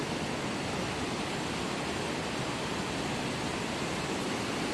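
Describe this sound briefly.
A loud, steady rushing noise, even from low to high.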